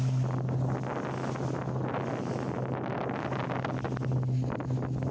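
Small boat's motor running with a steady low hum, with wind buffeting the microphone and water rushing past the hull.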